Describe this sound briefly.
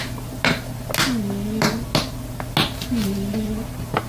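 Fingernails picking and clicking at the sealed top of a small plastic slime jar.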